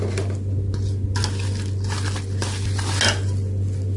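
A hand rubbing and tossing dry flour with chopped fenugreek leaves in a stainless steel bowl: soft, irregular rustling and scraping, with one sharper stroke a little after three seconds in.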